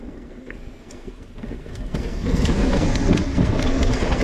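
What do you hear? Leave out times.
Mountain bike riding down a rough dirt trail.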